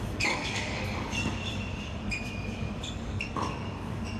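Tennis rally on a hard court: a tennis ball struck by rackets and bouncing, heard as several sharp pops, the loudest about half a second in, with sneakers squeaking on the court surface in between.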